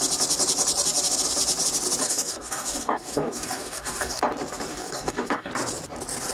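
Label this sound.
scrubbing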